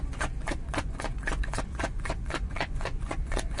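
A deck of tarot cards being shuffled by hand: a quick, even run of soft card flicks, about seven a second.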